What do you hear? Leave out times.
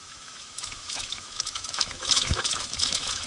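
Downhill mountain bike riding over a rough dirt forest trail.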